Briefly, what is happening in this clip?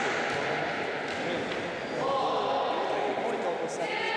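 Futsal ball being kicked and bouncing on a gym floor in a few sharp knocks, amid players' shouts that echo around the sports hall.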